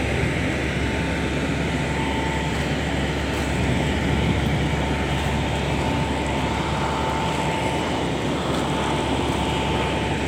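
Mobile boat hoist (travel lift) holding a fishing boat in its slings, its engine running steadily: a low drone with a faint steady whine above it.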